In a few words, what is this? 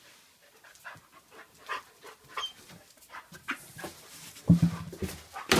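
dog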